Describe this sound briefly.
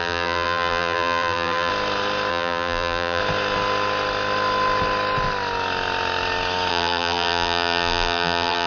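Lawn mower engine running steadily.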